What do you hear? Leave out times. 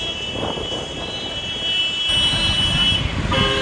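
Vehicle horns sounding in long, held blasts over the running engines of road traffic and tractors.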